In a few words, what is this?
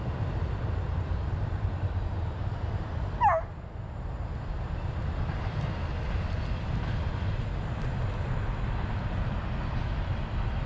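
dog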